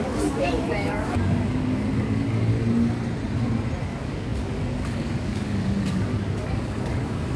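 Street traffic: vehicle engines running and passing on a busy town street, with a low engine hum close by through the middle. Passersby's voices are heard briefly at the start.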